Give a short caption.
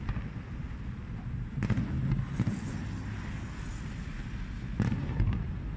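Fireworks display.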